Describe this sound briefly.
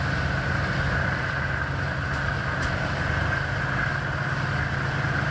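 Romanian LDH diesel-hydraulic locomotive with a Caterpillar engine running steadily under way, a constant low engine hum over the rush of the moving train, heard from an open window of the coach behind it.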